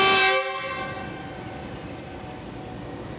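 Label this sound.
locomotive horn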